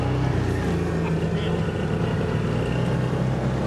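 Off-road vehicle's engine running steadily while driving over a sandy track, its note shifting slightly about a second in.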